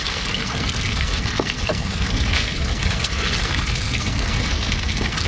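Water lapping and splashing around a small boat, over a steady low rumble.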